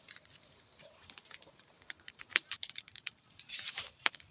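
Campfire of dry twigs and leaves crackling: faint, irregular sharp pops and snaps, with a louder pop about two and a half seconds in and another just past four seconds. A brief rustle just before the second loud pop.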